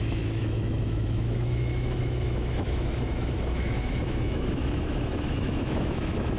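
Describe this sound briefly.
An engine running steadily at speed under a heavy rushing noise.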